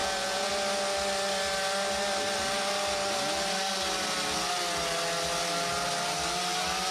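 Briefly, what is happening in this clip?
Several chainsaws running at once while carving wood, each engine's pitch rising and falling on its own as it cuts.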